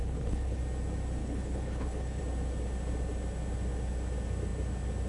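Steady drone of a light single-engine airplane's piston engine and propeller at low power, heard inside the cabin.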